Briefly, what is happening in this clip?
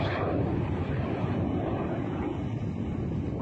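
Surface-to-air missile fired from a mobile air-defence launcher: a short sharp crack.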